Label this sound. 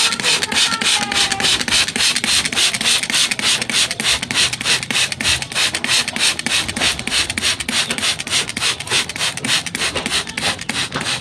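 spray bottle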